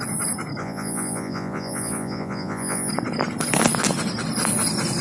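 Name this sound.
pet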